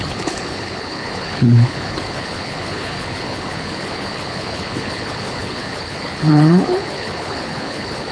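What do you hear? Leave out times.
Steady chirring of night insects such as crickets, a continuous high trill. It is broken a few times by brief, low vocal sounds.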